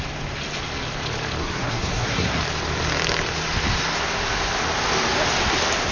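A flatbed truck's diesel engine running steadily as it drives past on the road, over rushing wind noise on the microphone.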